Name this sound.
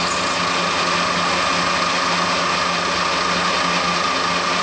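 metal lathe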